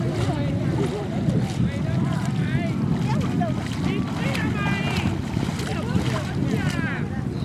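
Wind rumbling on the microphone over shallow seawater, with children's high voices calling out briefly a few times.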